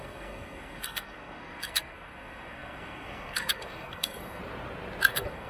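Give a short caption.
Articulated tram approaching and rolling past on its rails.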